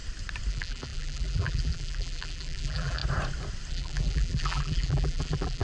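Water lapping and sloshing against a wooden dugout canoe right at the waterline, with scattered small drips and clicks. A short splash comes about two and a half seconds in as a plastic bottle float is set into the water.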